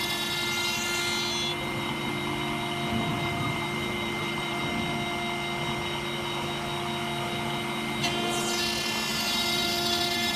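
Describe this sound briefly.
CNC router spindle with a small end mill milling a brass plate: a steady whine.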